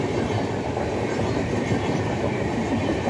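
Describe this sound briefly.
Passenger coaches of an express train rolling past, their wheels clattering on the track.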